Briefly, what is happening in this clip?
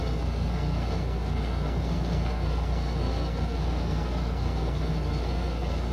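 Steady low background hum that holds an even level throughout, with no distinct events standing out above it.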